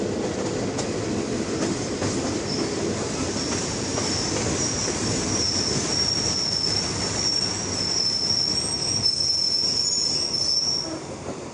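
Passenger train rolling along the rails, heard from an open carriage window, with a high, steady wheel squeal from about three and a half seconds in that fades near the end as the train slows to a stop at the platform.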